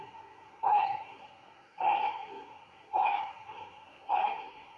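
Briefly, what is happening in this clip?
A person's sharp, forceful breaths through the nose, made by pumping the abdomen in a yoga breathing exercise.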